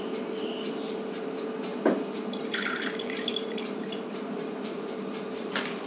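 Cooking oil poured from a measuring cup into a glass bowl, trickling and dripping, with a light knock about two seconds in and a few small clicks near the end. A steady low hum runs underneath.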